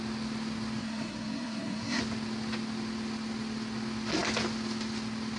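Cat pushing into and shoving a cardboard soda case on a tile floor: a faint scuff about two seconds in, then, about four and a half seconds in, a sudden loud rustle and scrape of cardboard made of a few quick knocks. A steady low hum runs underneath.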